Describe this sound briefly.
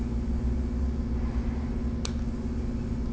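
Scissors snipping through the excess braided shield of an LMR-400 coaxial cable.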